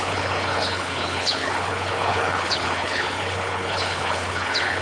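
Juvenile Eurasian tree sparrow chirping: short, high single chirps at regular intervals, about one a second, over a steady background hum.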